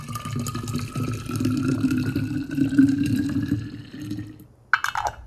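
Hot barley tea poured in a stream into a glass bottle, the filling note rising steadily in pitch as the bottle fills. The pour stops about four and a half seconds in, followed by a brief clatter as the metal screw cap goes on.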